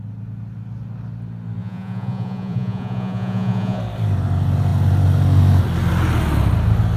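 Dual-sport motorcycle engine approaching and getting steadily louder as it comes round a bend, its pitch shifting up and down a few times in the second half as the rider works the throttle.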